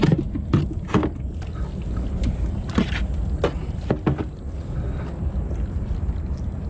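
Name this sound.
boat handling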